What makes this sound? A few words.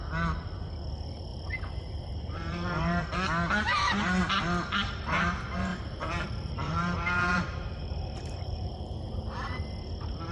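goose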